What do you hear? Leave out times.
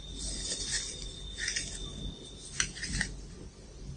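Small plastic toy pieces clicking and knocking together as they are picked up and handled.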